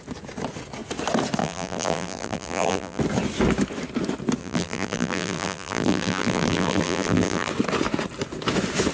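Cardboard retail box being handled and opened by hand: fingers tapping and scraping on the card, the end flap pulled open, with two sharp knocks about one and one and a half seconds in and steadier scraping and rustling near the end.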